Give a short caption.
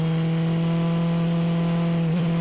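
Onboard engine of a Wolf sports-prototype race car under hard acceleration.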